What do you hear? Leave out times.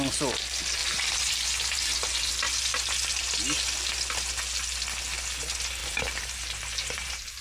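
Fish frying in hot oil: a continuous sizzle with crackles and spits.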